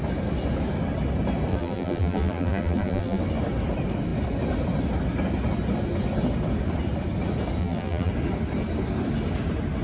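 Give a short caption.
Freight train cars rolling through a grade crossing.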